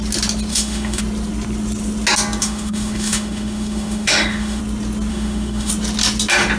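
Kitchenware clattering: a few separate knocks and clinks of dishes or utensils, one ringing briefly about two seconds in and the loudest near the end, over a steady low hum.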